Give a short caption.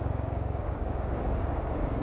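Motorcycle engine running steadily at cruising speed, with road and wind noise on the handlebar-mounted camera.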